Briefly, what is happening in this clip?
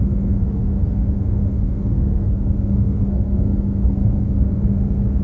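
Container ship under way, its engines and machinery giving a steady low rumble with a constant hum.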